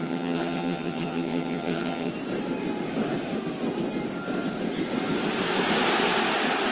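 Football stadium crowd noise: a dense, steady roar of supporters in the stands. It swells about five and a half seconds in as play reaches the goalmouth.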